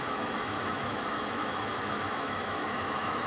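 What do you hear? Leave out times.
Black+Decker heat gun running.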